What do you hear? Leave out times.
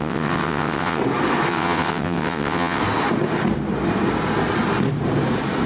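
Aerial fireworks shells bursting over the sea in quick succession.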